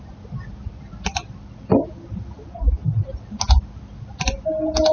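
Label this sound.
computer mouse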